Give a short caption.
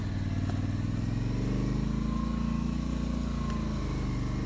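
Polaris Sportsman 850 ATV's twin-cylinder engine running, its pitch rising and falling several times as the throttle is opened and closed.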